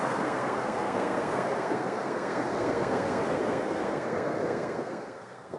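Ocean surf washing steadily on a beach, fading out near the end.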